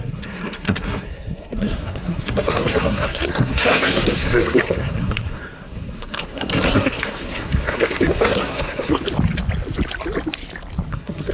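A muskie thrashing and splashing at the surface beside the boat while it is brought into a landing net, in irregular bursts that start about one and a half seconds in. Wind rumbles on the microphone underneath.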